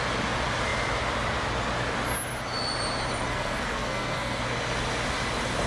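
A 700 Series Rail Star Shinkansen train rolling slowly into the platform as it arrives, a steady rumble and hiss with a low hum, and a couple of brief high tones about halfway through.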